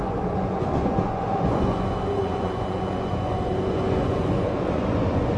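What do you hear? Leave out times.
Tram running along the track, heard from inside the passenger car: a steady rumble of wheels on the rails.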